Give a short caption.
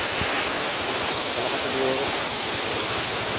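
Steady rush of wind and heavy surf against a concrete seawall in a storm, with wind buffeting the microphone.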